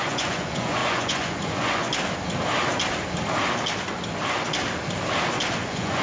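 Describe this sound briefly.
MY1300 automatic top-feed duplex cutting machine running.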